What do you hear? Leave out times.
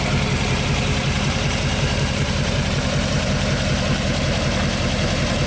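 Tuned and deleted 2015 LML Duramax 6.6 L V8 turbo-diesel idling steadily through a side-exit exhaust, with an even, rapid diesel pulse.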